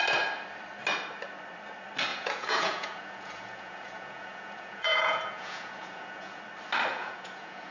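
A non-stick frying pan and a ceramic plate clattering on a gas stove's iron grate, as the pan is turned over onto the plate and set back on the burner. There are six sharp knocks, each ringing briefly, and the first is the loudest.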